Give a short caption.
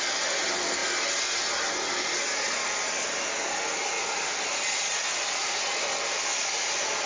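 Pressure-cleaner jet rinsing degreaser off a greasy barbecue's lid and hotplate.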